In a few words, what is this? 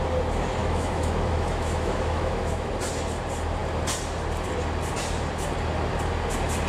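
train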